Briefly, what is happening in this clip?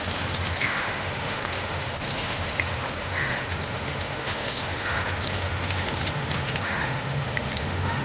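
Raw banana pieces deep-frying in hot coconut oil in an iron kadai: a steady, dense sizzle and crackle of bubbling oil.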